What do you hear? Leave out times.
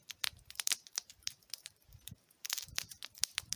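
Small wood campfire crackling, with frequent sharp, irregular pops and snaps.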